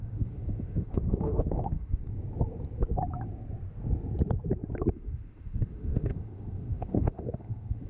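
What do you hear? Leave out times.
Muffled underwater water noise, a steady low rumble and sloshing, picked up by a GoPro on a full-face snorkel mask, with irregular clicks and crackles throughout.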